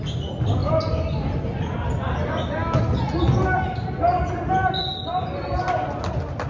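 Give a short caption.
Basketball game sounds on a hardwood gym court: the ball bouncing repeatedly, mixed with voices of players and spectators calling out, all echoing in a large hall.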